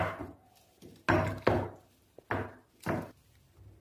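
A spoon stirring thick semolina batter in a glass bowl: about five short, uneven strokes of the spoon working through the wet batter against the bowl.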